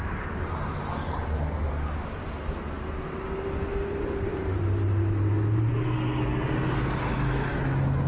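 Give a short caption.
Street traffic: motor vehicles passing one after another over a steady low engine rumble.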